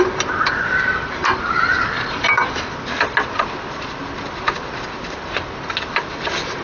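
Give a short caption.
Irregular metallic clicks and clinks of a spanner working the carburettor mounting bolts on a Morris Minor engine.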